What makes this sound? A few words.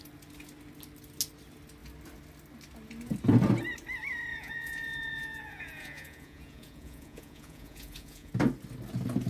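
rooster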